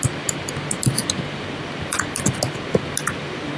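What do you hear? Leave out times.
Computer keyboard typing in several short runs of keystrokes with pauses between them, faint.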